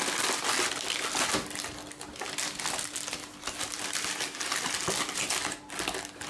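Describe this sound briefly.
Clear plastic bags of model-kit sprues crinkling and rustling as hands pack them into a cardboard box.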